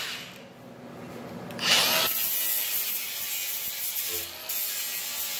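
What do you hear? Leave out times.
Angle grinder with a cutoff wheel cutting through steel bar ends, its pitch sagging and wavering under load.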